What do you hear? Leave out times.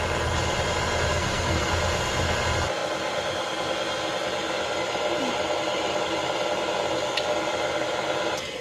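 KitchenAid stand mixer running steadily as its flat beater mixes cookie dough with the dry ingredients.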